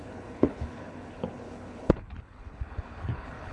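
Three short, sharp clicks as a closed Emerson Roadhouse folding knife is handled and turned over in the hand. The loudest comes about two seconds in, over a faint steady hiss.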